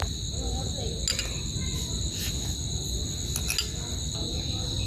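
Insects chirring in a steady, high-pitched drone, with three sharp clicks scattered through it.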